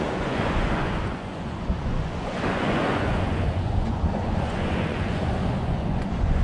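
Surf washing on the beach, swelling and fading three times, with wind buffeting the microphone in a low rumble.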